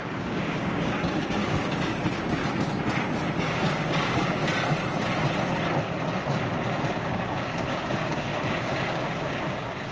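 Wheels of a long freight train of cement tank wagons rumbling and clattering over the rails as the wagons roll past. The noise eases near the end as the tail of the train draws away.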